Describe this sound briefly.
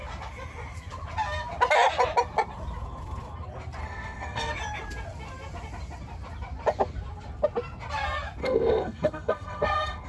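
Gamecock roosters clucking and crowing in a run of short calls.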